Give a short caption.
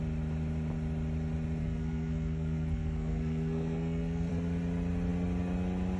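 Can-Am Spyder F3's three-cylinder engine running hard under the rider.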